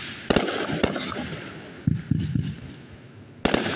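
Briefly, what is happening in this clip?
Aerial fireworks shells bursting overhead.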